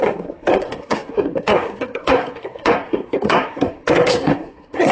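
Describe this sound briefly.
A hammer striking and breaking up old concrete packed inside a wooden table's basin.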